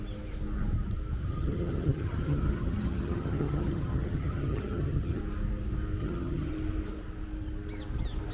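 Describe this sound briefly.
Wind buffeting the microphone outdoors by the sea, over a steady engine hum.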